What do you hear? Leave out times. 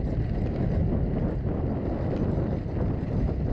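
Wind rushing over a helmet-mounted camera's microphone as a downhill mountain bike rides fast over a dirt trail, with tyre noise and the bike rattling over bumps.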